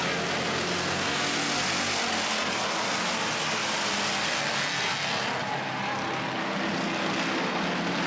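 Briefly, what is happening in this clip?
A pack of pure stock race cars racing around an oval track, their engines blending into one loud, steady sound.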